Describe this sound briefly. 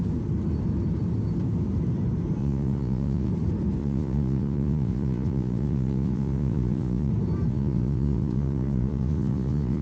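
Steady airliner cabin noise, the engine and airflow rumble heard from inside the cabin, heavy in the low end, as the plane descends on approach to landing.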